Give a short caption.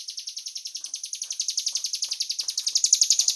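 Caged long-tailed shrike (cendet) singing: a continuous, fast, high-pitched chattering trill broken by short upward-sweeping whistles a few times.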